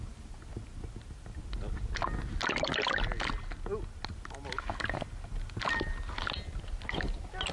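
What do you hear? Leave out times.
Muffled water noise and scattered knocks picked up by an action camera underwater.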